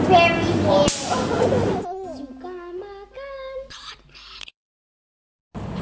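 Laughing talk in a busy shop, cut by a sharp swish about half a second in; then a child's voice sings a short tune in stepping, sliding notes with the background noise gone, and stops about a second before the end.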